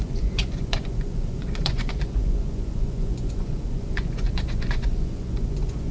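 Computer keyboard being typed on in several short bursts of keystrokes as single words are entered, over a steady low background hum.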